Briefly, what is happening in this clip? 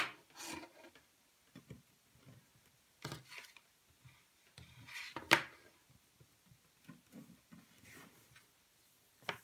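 Scattered handling noises from working a twisted rope ring with a hot glue gun on a table.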